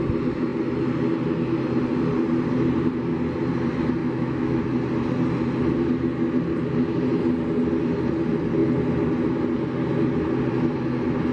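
Boeing 737 MAX 8's CFM LEAP-1B jet engines running at taxi power: a steady drone with several steady low tones, dipping briefly near the end.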